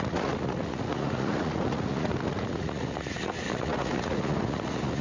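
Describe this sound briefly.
Steady wind buffeting the microphone of a handheld camera moving along a road, with a few brief knocks from handling.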